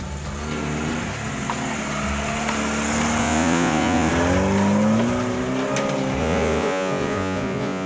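Lada Niva off-roader's engine revving as it drives close past and away. Its pitch climbs to a peak, loudest about five seconds in, then falls back.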